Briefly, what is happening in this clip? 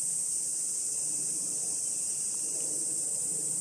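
Steady high-pitched drone of insects, with a few faint clicks.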